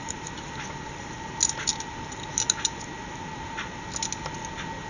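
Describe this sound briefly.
Scattered clicks and taps of small die-cast metal and plastic toy vehicles being handled, picked up and set down on a table, in small clusters, over a faint steady hum.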